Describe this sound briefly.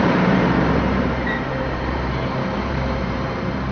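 Minivan driving past, its engine and tyre noise fading as it moves away.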